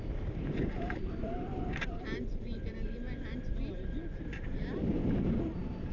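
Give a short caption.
Wind rushing and buffeting over a selfie-stick action camera's microphone in tandem paragliding flight, with a woman's voice talking over it.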